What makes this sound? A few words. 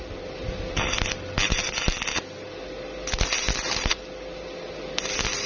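arc welder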